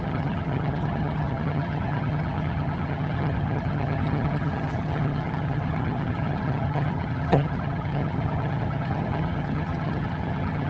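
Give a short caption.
Boat motor running steadily at low speed with a constant low hum.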